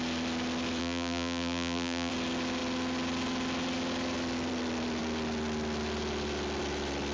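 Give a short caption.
Vehicle engine running steadily with a constant note, heard from on board while driving.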